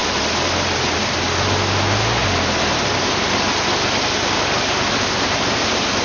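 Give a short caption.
A loud, steady rushing hiss of even noise that starts and stops abruptly.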